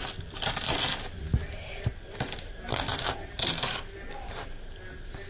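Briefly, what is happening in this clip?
Fried papad (a crisp lentil wafer) crackling as it is crushed by hand into khichuri on a steel plate, in several short crunchy bursts, with a few dull taps of fingers against the plate.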